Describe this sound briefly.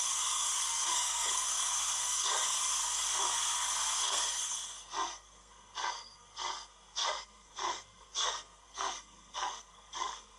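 YouChoos Zimo sound decoder in a Hornby model LNER A4 steam locomotive, playing through the model's small speaker.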